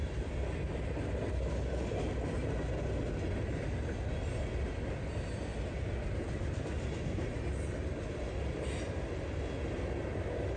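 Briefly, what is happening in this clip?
Freight locomotive air horn sounding a chord.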